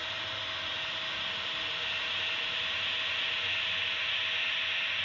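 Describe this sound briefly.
Märklin H0 model Ce 6/8 II Crocodile locomotive running along the layout track.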